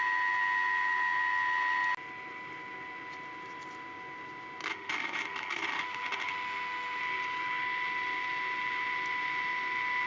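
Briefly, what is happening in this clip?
Transistor AM radio under repair sounding through its speaker.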